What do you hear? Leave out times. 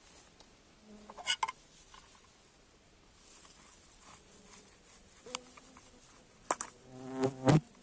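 Flies buzzing in short passes, with several brief sharp noises.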